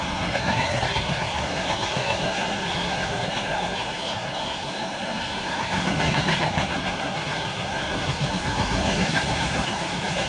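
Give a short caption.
A long freight train of tank wagons approaches and passes close by, its wheels clattering over the rail joints in a steady, rapid rhythm.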